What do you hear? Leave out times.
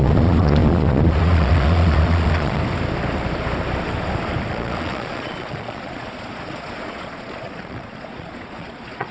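Boat under way.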